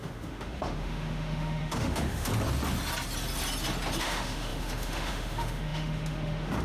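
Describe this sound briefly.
Rear-loader garbage truck running while its hydraulic bin lifter tips and lowers a commercial recycling bin.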